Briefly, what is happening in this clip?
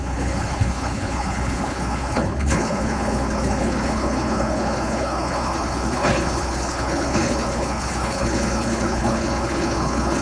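An excavator's engine running steadily while its hydraulics work a TreeMaster MS300 tree shear head, with sharp knocks from time to time.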